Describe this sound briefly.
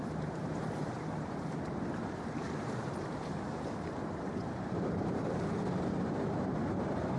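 Steady wind noise on the microphone with outdoor background hiss, no distinct events.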